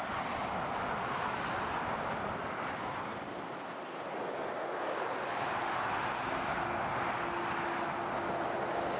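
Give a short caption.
Steady roar of dual-carriageway motorway traffic, cars and heavy lorries passing below.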